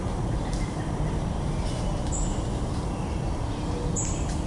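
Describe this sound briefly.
Steady low outdoor background noise with a few short, faint, high bird chirps scattered through it.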